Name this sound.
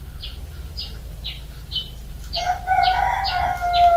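rooster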